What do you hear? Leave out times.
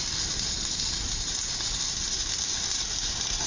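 Stick (arc) welding on a steel tow-hitch tube.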